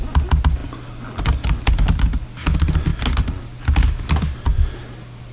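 Typing on a computer keyboard: keys clicking in several quick bursts with short pauses between them, stopping about four and a half seconds in.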